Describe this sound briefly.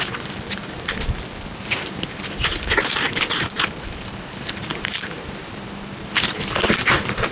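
Hands stretching and squeezing a thick slime whose microfoam balls have broken down: quiet, irregular sticky crackles and tearing sounds that come and go.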